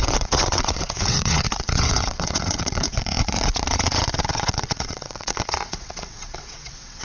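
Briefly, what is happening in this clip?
Close-miked handling of small objects.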